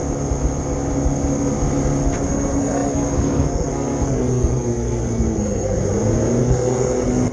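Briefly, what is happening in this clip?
Small river jet boat's engine running hard at steady high revs, with water rushing and spraying past the hull.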